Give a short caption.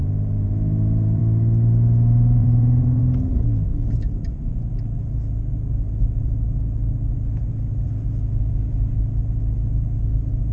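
1986 Pontiac Fiero GT's 2.8-litre V6, heard from inside the cabin, pulling up through the gears: its pitch rises in three pulls with a drop at each gear change.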